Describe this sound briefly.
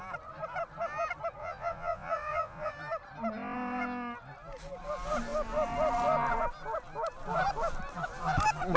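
A large flock of Canada geese honking, many overlapping calls at once.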